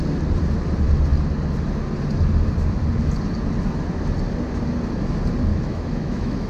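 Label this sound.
ship machinery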